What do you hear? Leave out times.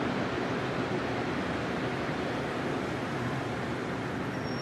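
Montréal Métro MR-73 rubber-tyred train pulling into a station: a steady rumble of running and tyre noise that eases off slightly as the train slows.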